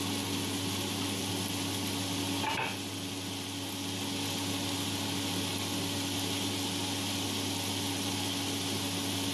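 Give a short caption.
Diced potatoes and carrots sizzling steadily in oil in a wok, with a metal spatula clinking and scraping against the pan as they are stirred.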